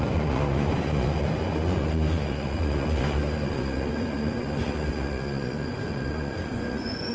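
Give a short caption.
A London Underground Northern line 1995-stock train running into the platform and braking.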